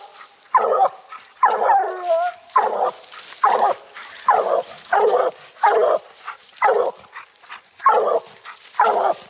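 Bluetick coonhound barking treed: a steady run of loud, short chop barks, a little over one a second, with one longer wavering note about one and a half seconds in. This is the tree bark that signals the quarry is up the tree.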